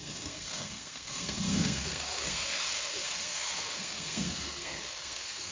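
Marinated whole chicken sizzling on a charcoal grill grate, a steady hiss, with a couple of soft knocks as metal tongs handle it.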